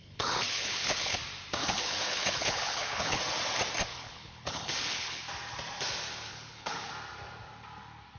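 Secutor Velites G-III green-gas airsoft shotgun firing four shots in its three-BB-per-shot mode. Each shot is a sudden sharp report that dies away over about a second, with sharp clicks and taps between the shots.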